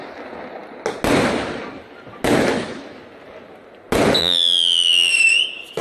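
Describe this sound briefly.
Aerial fireworks bursting.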